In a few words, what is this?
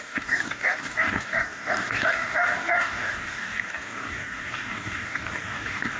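dog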